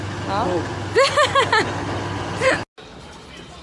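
A woman laughing in four quick, loud bursts over a steady low hum. The sound cuts off suddenly about three seconds in, and a quieter background follows.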